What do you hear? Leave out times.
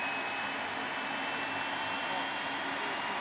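Airbus A330-202 jet engine spooling up at start during pushback: a whine that climbs slowly and steadily in pitch over a roar that grows louder throughout.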